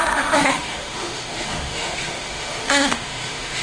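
Newborn baby vocalizing: a short, falling, cry-like squeal at the start, then a second, briefer one about three seconds in.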